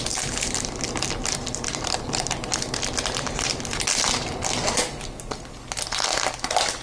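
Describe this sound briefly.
A trading-card pack's wrapper being torn open and crinkled.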